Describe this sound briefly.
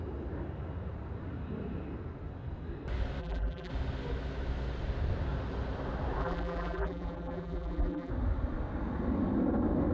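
AV-8B Harrier II's Rolls-Royce Pegasus turbofan at high thrust as the jet lifts off and climbs away.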